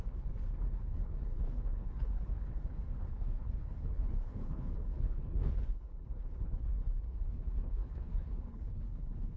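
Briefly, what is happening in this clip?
Inside the cabin of a 2012 BMW 535i (F10), the turbocharged straight-six engine and tyres make a steady low rumble on the move.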